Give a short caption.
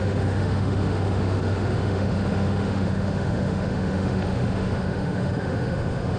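Detroit Diesel Series 60 inline-six of an MCI D4000 coach idling steadily with the bus stopped.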